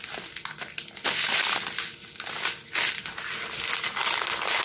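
Clear plastic packaging holding bags of diamond-painting drills crinkling as it is handled, in uneven bursts that start about a second in and grow busier near the end.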